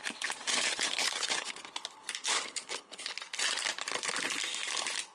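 Thin clear plastic wrapper of a hockey card pack crinkling and crackling as a stack of cards is handled and pulled out of it. The rustling comes in quick, irregular bursts and stops shortly before the end.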